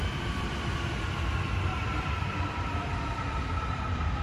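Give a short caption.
Seoul Metro Line 2 new-build electric train running past, its wheels rumbling on the rails, with a whine from its traction motors sliding steadily down in pitch as the train slows.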